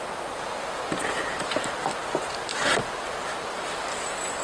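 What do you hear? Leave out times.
Wooden poles of a stick chair frame knocking and clacking against each other as they are fitted together by hand.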